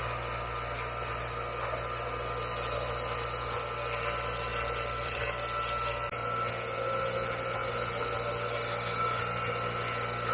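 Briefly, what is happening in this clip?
An electric machine's motor running steadily with a high whine over a low hum.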